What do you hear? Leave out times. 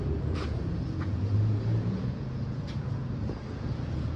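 Motor vehicle running: a steady low engine and road rumble, with a few short sharp clicks and knocks scattered through it.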